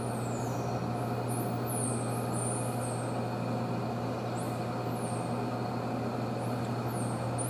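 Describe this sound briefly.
Steady low machinery hum, with many brief, thin, high-pitched chirps gliding down and up in pitch throughout.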